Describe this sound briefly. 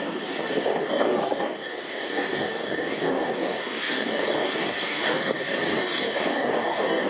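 Boeing E-3A AWACS's four TF33 turbofan engines running at high power.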